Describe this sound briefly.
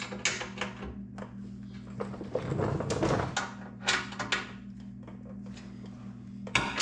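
Hand socket ratchet tightening skid plate bolts in short strokes.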